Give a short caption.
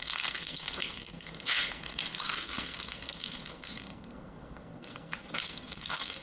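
Foil Magic: The Gathering booster pack wrapper being crinkled and torn open by hand, in crackling bursts.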